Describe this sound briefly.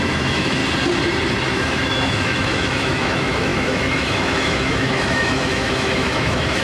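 A freight train's cars (covered hoppers, boxcars and autoracks) rolling past, steel wheels clattering over the rail joints with a thin wheel squeal.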